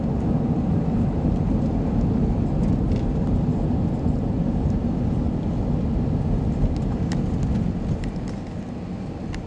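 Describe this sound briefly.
Car road and engine noise heard from inside the cabin while driving.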